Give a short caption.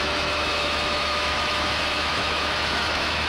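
Small engine of an open three-wheeled coco taxi running at speed, mixed with wind and road noise in one loud, steady din.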